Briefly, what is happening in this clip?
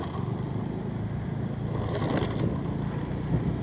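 Steady low rumble of engine and tyre noise from a vehicle driving along a road.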